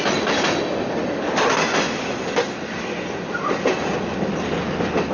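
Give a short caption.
Freight train of covered hopper cars rolling past at trackside, its wheels clicking in quick groups over the rail joints with a steady rumble between. The sound fades as the last car goes by and the train moves away.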